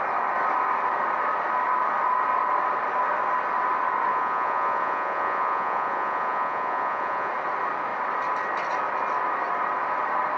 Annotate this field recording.
a metal grid within a concrete gate divides one section of the parking lot from the other. it vibrates with the wind and captures surrounding sounds. recorded with contact microphones. all recordings on this spot were made within a few square meters' radius.